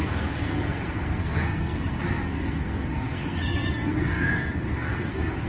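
Outdoor park ambience: a steady low rumble with a few short, faint bird calls scattered through it.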